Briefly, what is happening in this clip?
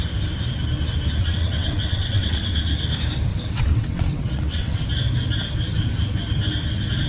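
Night insects, crickets among them, chirping in steady repeated pulses over a constant high-pitched drone.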